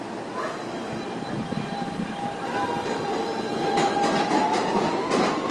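R160B subway train pulling out of the station: the electric traction motors whine, rising in pitch as it speeds up, over a rumble. From about three and a half seconds in, the wheels click over rail joints at a quickening pace.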